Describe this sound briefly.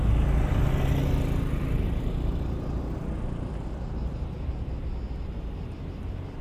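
Road traffic on a town street.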